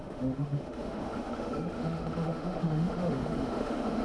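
Truck engine idling, with faint voices in the background.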